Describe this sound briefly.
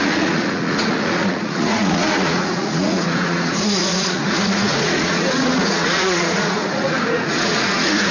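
Several motocross bikes riding laps, their engines revving up and down with the throttle, the pitch of the overlapping engines rising and falling.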